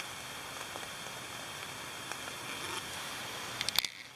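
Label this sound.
insects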